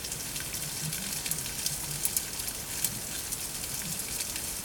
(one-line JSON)
{"title": "Our living room, Katesgrove, Reading, UK - silkworms in the living room", "date": "2014-08-18 01:00:00", "description": "Another recording of the silkworms. They are growing very fast, and now they are bigger, their tiny feet sound louder. You can begin to hear in this recording why sericulturists refer to the restful, peaceful sound of raising silkworms, and also the comparisons of the sounds of the worms with the sound of rain. The main sound is produced by their claspers (feet) rasping against the thick mulberry leaves.", "latitude": "51.44", "longitude": "-0.97", "altitude": "53", "timezone": "Europe/London"}